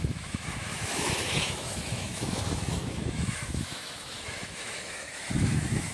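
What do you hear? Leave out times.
Wind buffeting the microphone of a camera carried downhill on skis.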